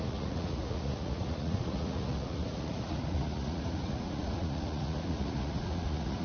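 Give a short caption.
Waterfall: falling water rushing in a steady, unbroken wash of noise spread from deep rumble to high hiss, never changing in loudness.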